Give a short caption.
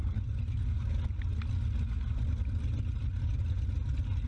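Motorboat underway at a steady speed, its engine running smoothly while the propeller wash churns the wake at the stern: a loud, steady, deep rumble with splashing water over it.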